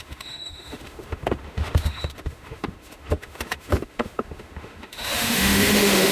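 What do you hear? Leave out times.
Light knocks and clicks of a wooden handle and steel blade being handled and fitted together on a workbench.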